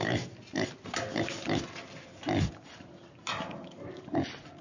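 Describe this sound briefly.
Domestic pig grunting over and over, short grunts in quick succession.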